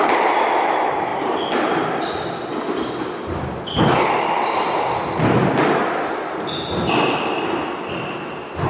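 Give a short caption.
A squash rally.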